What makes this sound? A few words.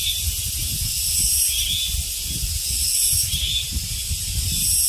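insects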